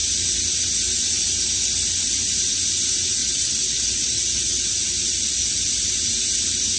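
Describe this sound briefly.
Western diamondback rattlesnake rattling its tail: a steady, unbroken buzz with no change in level.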